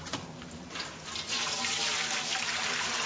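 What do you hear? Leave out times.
Water running from a tap and sloshing in a stainless steel basin as hands knead and squeeze a cloth bag of barley malt, washing out the milky malt water for sikhye.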